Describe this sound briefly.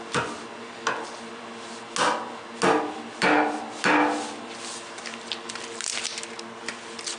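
A hammer striking a burnt, punctured Headway 38120 lithium iron phosphate cell clamped in a vise: a few lighter blows first.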